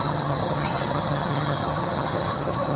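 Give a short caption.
Steady background hum with a constant high whine, and a few faint, short high chirps from small birds.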